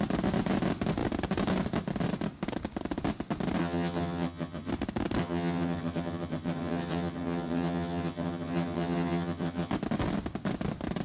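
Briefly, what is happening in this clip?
Aerial fireworks shells bursting in a dense finale barrage, the bursts running together with hardly a pause.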